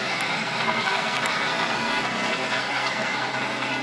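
Steady rush of running water with a faint low hum underneath, holding an even level throughout.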